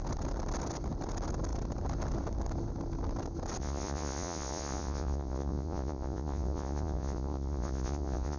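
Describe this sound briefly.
Motorcycle riding at steady highway speed: wind buffeting the microphone over a constant engine note. The wind hiss swells briefly a couple of times.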